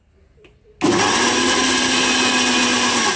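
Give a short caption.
Electric mixer grinder blending a spice paste with curd.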